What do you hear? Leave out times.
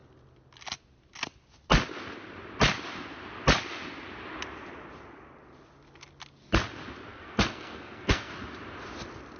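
Shotgun blasts from two hunters firing at running deer.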